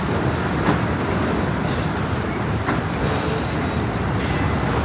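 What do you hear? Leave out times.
Autorack freight cars rolling past on steel rails: a steady rumble of wheels, with brief high-pitched wheel squeals several times.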